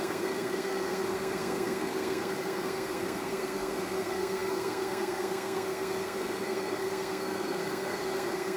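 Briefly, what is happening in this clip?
Boeing 757's jet engines running at taxi power, heard inside the cabin beside the wing: a steady whooshing hum with a constant droning tone.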